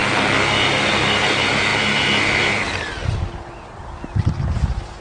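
Tricopter's electric motors and propellers running with a steady high whine, then spooling down and cutting out about three seconds in. Irregular low thumps follow.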